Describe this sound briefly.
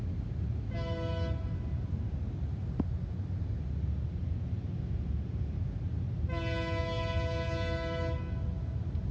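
Air horn of an approaching Norfolk Southern diesel locomotive, several notes sounding together as a chord.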